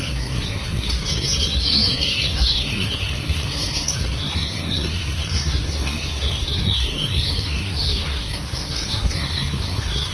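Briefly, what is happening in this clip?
Many birds chirping with short, quick calls over a steady low rumble.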